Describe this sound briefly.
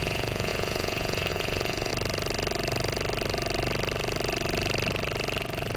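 Birds chirp against a low background.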